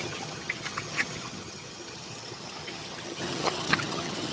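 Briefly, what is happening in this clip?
Water running at a sink.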